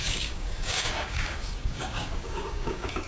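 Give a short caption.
Clear acrylic plate parts clicking and tapping against each other and the wooden tabletop as they are picked up and fitted together, a handful of light, scattered clicks.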